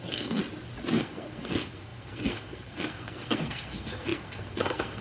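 Two people chewing potato chips: faint, crisp crunches coming roughly every half second, starting about half a second in.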